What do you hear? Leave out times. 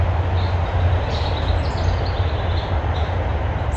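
Songbird chirping over a steady low background rumble.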